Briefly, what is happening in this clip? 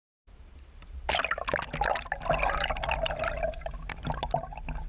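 Water sloshing and bubbling, picked up by an underwater camera.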